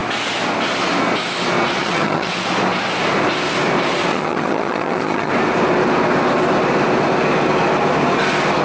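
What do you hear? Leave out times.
NSW C36-class steam locomotive 3642 hissing steam steadily.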